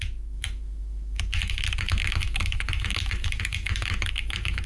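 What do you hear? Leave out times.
Mechanical keyboard typed on fast: Akko Botany linear switches in a foamless Mode Envoy case with copper plate and copper weight, under Cherry-profile ABS keycaps.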